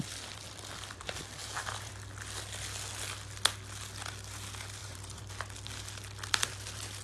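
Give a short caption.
Plastic courier mailer bag and its white inner wrapping crinkling and rustling as they are torn open and handled by hand, with a few sharp snaps of the plastic.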